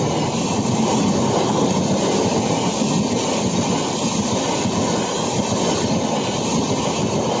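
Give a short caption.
Passenger train running along the line, heard from inside a carriage: steady, loud wheel-and-rail running noise.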